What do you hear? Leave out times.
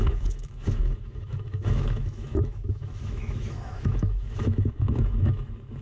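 Repeated knocks, bumps and scrapes of handling on a small fishing boat, over a steady low rumble.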